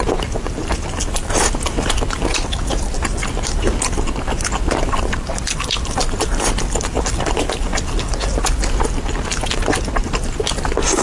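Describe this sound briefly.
A person eating: chewing and biting into spicy crayfish and baby octopus, with many sharp, wet clicks and crunches at irregular intervals.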